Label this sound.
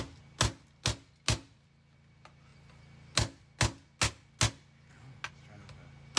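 vacuum cleaner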